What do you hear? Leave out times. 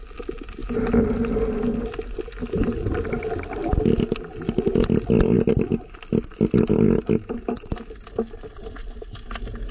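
Water sound heard by a camera underwater: muffled sloshing and bubbling from the diver's movement, with many small clicks throughout.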